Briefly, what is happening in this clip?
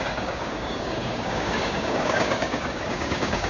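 CN freight train cars passing at full speed: a loud, steady rumble with the clatter of steel wheels over the rail joints.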